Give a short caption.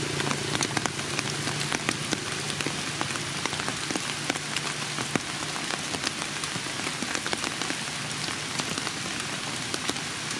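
A steady crackling hiss, dense with small ticks.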